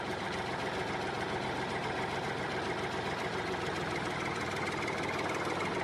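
Small motor of a homemade toy wheel loader running steadily as it drives over dirt: a loud, even, fast-chattering mechanical buzz.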